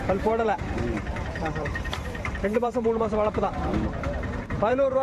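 Voices talking over a steady, low engine rumble from a vehicle running at idle.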